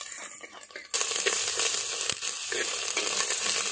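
Oil sizzling in a clay pot as snails, green chillies and ginger garlic paste fry, with a metal spoon stirring and scraping through them. The sizzle is quieter for the first second, then becomes loud suddenly.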